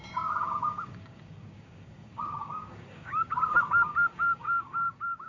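Zebra dove (perkutut) cooing: quick series of short repeated notes in bursts, the longest from about two and a half seconds in until it stops near the end. A brief faint ringing tone sounds at the very start.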